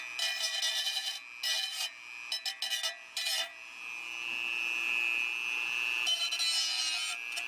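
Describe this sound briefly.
Dremel rotary tool running at high speed, its bit grinding against the edge of a metal pull-start pulley to smooth it. A steady high whine with rasping bursts each time the bit bites.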